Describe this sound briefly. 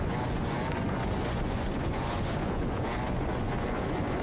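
Small 50cc two-stroke engine running under way, its buzzing pitch rising and falling as the revs change, with heavy wind rush on the microphone from riding.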